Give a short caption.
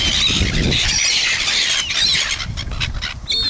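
A flock of gulls squawking and calling over one another, many short overlapping calls with no let-up, as they crowd in to be fed.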